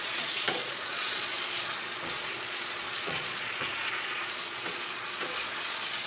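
Chicken pieces with onion and ginger sizzling in oil in a non-stick frying pan. A wooden spatula stirs them, giving several soft knocks and scrapes against the pan.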